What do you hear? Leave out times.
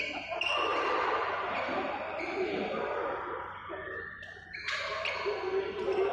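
Badminton rally: sharp, scattered hits of rackets on a shuttlecock and players' footsteps on the court floor, with people's voices throughout.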